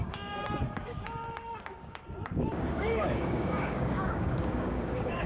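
Players' voices shouting and calling out across an outdoor football pitch, with two short, steady held calls about half a second in.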